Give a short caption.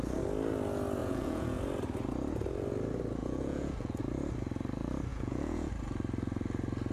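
KTM 250 XC-F four-stroke dirt bike engine running under way, its pitch rising and falling with the throttle.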